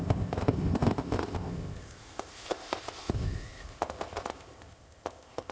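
Aerial fireworks bursting in a dense barrage: rapid bangs and crackles over a low rumble, thinning out in the middle and picking up again near the end.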